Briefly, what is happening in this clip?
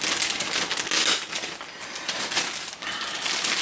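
Crinkling and crackling of plastic as a large plastic model-kit sprue and its packaging are handled.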